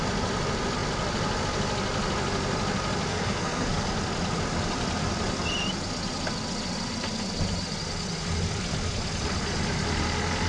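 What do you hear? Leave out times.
VAZ-2109 petrol engine running, heard from inside its engine bay while the car is driven.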